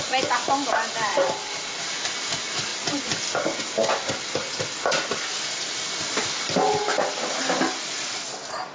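Wooden pestle knocking irregularly in a heavy clay mortar, many short strikes, over a steady sizzling hiss of frying that cuts off near the end.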